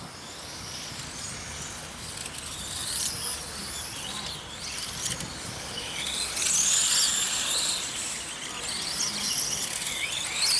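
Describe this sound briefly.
Several electric radio-controlled racing cars lapping the track: overlapping high-pitched motor whines that rise and fall as the cars accelerate and brake.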